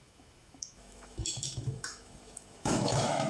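Kitchen handling sounds: a few faint clicks and knocks, then about a second of louder clattering and rustling near the end as a bowl and pot are handled at the stove.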